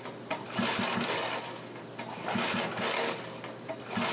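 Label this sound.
recoil starter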